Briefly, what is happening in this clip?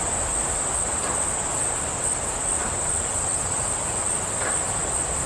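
Steady, high-pitched chirring of insects that runs without a break, with a few faint taps of utensils.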